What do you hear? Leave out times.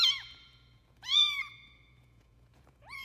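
A very young tabby-and-white kitten meowing.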